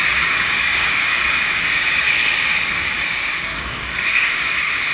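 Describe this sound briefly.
Airflow rushing over a helmet camera's microphone during a parachute descent under an open canopy: a steady hiss with occasional low buffets.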